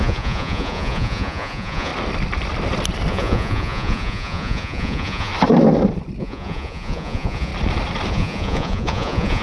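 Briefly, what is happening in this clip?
Mountain bike riding down a dirt enduro trail: wind rushing over the microphone and tyres rolling on the ground.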